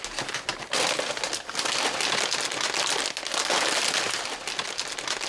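Plastic bags crinkling and rustling as a clear zip-top bag is pulled open and shaken out, with a snack-chip bag handled alongside. The crackling grows busier about a second in.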